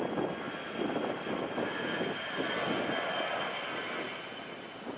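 Jet airliner engines running: a loud rushing sound with a steady high whine that stops near the end.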